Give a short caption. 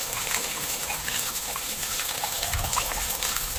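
Water trickling steadily into a fish pond, with many small drips and splashes.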